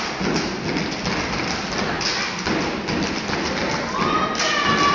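Step team stomping and clapping on a stage, giving scattered sharp thuds and slaps over a steady rush of audience noise. A high yell rises and holds near the end.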